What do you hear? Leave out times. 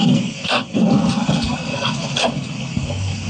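An engine runs steadily with a deep hum.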